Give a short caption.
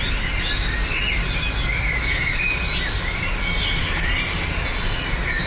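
Dawn chorus: many songbirds singing at once in quick, overlapping chirps and trills, over a steady low hum.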